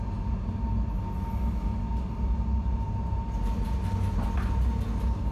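KVB Stadtbahn tram running between stops, heard from inside the car: a steady low rumble with a constant high hum. About two-thirds of the way in, a quick run of clicks and rattles joins it.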